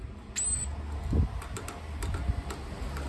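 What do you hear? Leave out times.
Great tit hammering sunflower seeds with its bill on a feeder tray: irregular sharp taps and cracks as it splits the shells.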